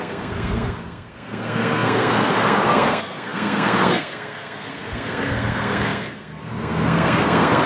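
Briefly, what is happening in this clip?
Track-driven sports cars passing one after another at high speed under hard throttle, each engine swelling and fading as it goes by, some with a clear drop in pitch as they pass.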